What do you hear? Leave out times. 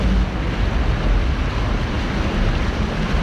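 Fountain jets splashing down into a stone basin.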